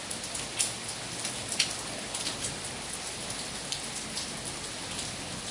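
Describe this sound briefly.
Steady rain falling on trees and puddled ground.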